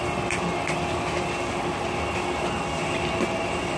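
Steady hum of a window air conditioner running, broken by three short, sharp clicks.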